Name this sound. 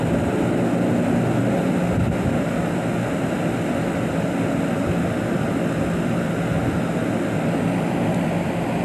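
hum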